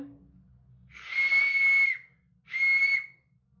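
Small green plastic toy whistle blown twice, loud and shrill with one steady high note and breathy noise. The first blast lasts about a second and the second is shorter.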